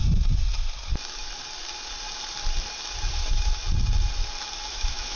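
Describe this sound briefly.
Beef pieces sizzling in a frying pan on a small camping stove, over a low, uneven, gusting rumble.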